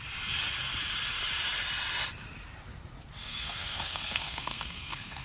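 Air blown by mouth into inflatable camping pillows: two long, steady rushes of breath, each lasting about two seconds. A sharp click comes near the end.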